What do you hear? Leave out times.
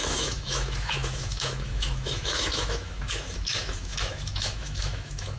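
Close-up eating sounds of a person chewing sea snail meat: wet, irregular chewing and mouth noises.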